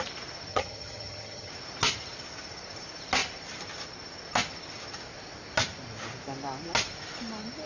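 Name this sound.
impacts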